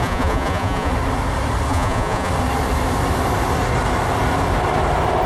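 ICE high-speed train running past on the line, a steady rolling noise of wheels on rail.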